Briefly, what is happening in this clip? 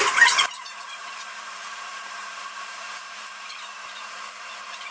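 Kitchen noise during cooking.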